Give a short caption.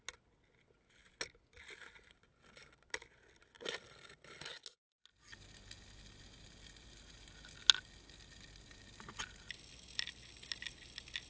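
Underwater fishing camera housing scraping and knocking against weedy reef rock: scattered clicks and rustling scrapes in clusters.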